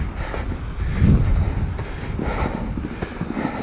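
Low, steady rumble of wind buffeting the camera's microphone as an electric mountain bike is ridden slowly through deep, soft snow.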